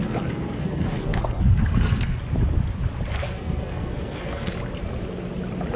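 Kayak paddle strokes dipping and splashing in calm sea water, a splash every second or so, over low wind rumble on the microphone.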